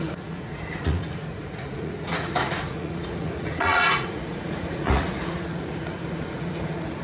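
Stainless steel plate pulled from a drawer of stacked steel dishes, clattering and ringing against them about three and a half seconds in, followed about a second later by a sharp knock. A few softer knocks of the drawer and cabinet come earlier, over a steady low hum.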